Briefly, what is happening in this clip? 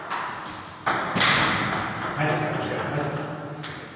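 Celluloid/plastic table tennis ball clicking back and forth off rubber-faced bats and the table top in two quick rallies, each sharp tick trailing off in the room's echo, with a lull between the rallies.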